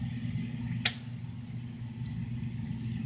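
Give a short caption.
Steady low hum of running household machinery.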